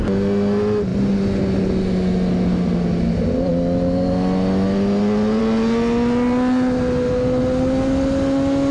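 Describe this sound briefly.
Kawasaki ZX-10R's inline-four engine heard from on the bike while riding, its pitch climbing and falling with the throttle and dropping sharply at each gear change, several times.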